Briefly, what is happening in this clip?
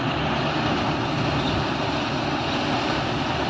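Combine harvester running steadily as it cuts ripe paddy, a continuous engine and threshing drone.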